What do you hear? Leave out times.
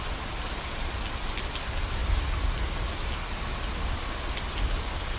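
Steady rain falling, with low rolling thunder rumbles.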